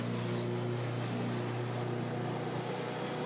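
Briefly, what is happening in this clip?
A steady engine hum with a few brief, faint rustles.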